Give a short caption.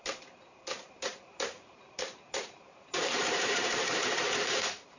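Madas Model 20LZVG electromechanical calculator being worked.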